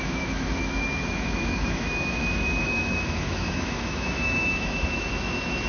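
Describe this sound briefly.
B&C industrial washer-extractor, 300 lb capacity, in its final high-speed spin.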